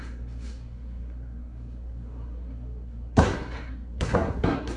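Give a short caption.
A basketball shot at a high wall-mounted hoop, banging against the backboard and rim and bouncing on a hard floor.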